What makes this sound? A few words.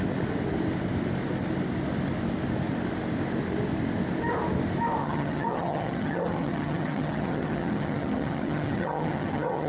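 dog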